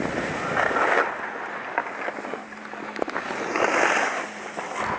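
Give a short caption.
Skis scraping and hissing over packed snow, with wind rushing across the camera's microphone.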